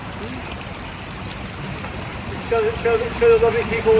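Indoor swimming pool ambience: a steady wash of water noise across the pool hall. From a little under three seconds in, a voice starts speaking.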